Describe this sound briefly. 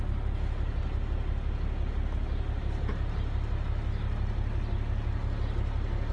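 Semi truck's diesel engine idling steadily, a constant low rumble heard from inside the cab.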